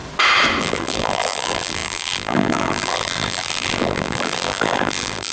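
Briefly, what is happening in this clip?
Irregular knocks, clinks and scraping rubs from the metal frame, clamps and rails of a hand-push HDPE butt fusion machine being handled.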